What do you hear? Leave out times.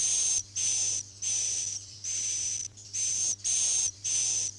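Swiftlet calls played as a lure track to draw swiftlets into a bird house.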